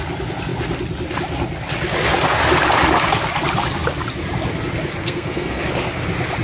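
Small waves lapping and washing on a sandy, rocky shore, one wash swelling and fading about halfway through, over a low steady rumble.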